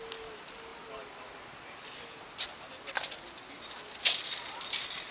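Tennis balls being struck and bouncing on a hard court, heard as a few sharp, separate pops, the loudest about four and a half seconds in. Near the end comes a crackling rattle of balls in a wire ball cart.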